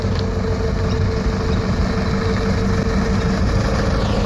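Toyota Hilux ute's engine running steadily as the vehicle rolls slowly up and pulls in, an even low hum.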